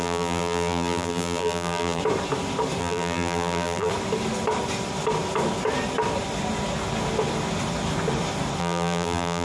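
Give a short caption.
Wooden pestle pounding som tam in a clay mortar.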